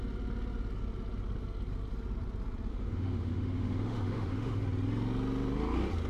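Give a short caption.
Yamaha Ténéré 700's parallel-twin engine running at riding speed on a dirt track, heard from the rider's seat with wind and road noise.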